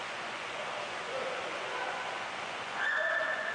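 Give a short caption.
Kendo sparring.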